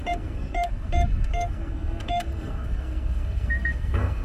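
Cash machine keypad beeping as keys are pressed: five short beeps in the first two and a half seconds, then two quick, higher beeps later on. A steady low rumble runs underneath.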